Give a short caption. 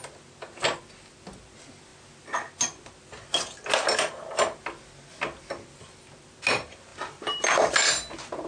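Irregular metallic clicks and knocks as a cast wheel is handled and fitted into a lathe's collet chuck.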